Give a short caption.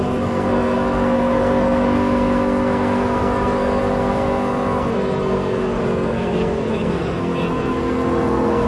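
Royal Enfield Continental GT 650's parallel-twin engine running steadily at highway riding speed, heard from the rider's seat.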